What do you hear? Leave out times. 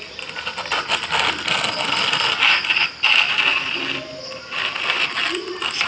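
Plastic toy dump truck rolling over a concrete floor.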